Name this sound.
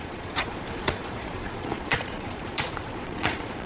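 hand tool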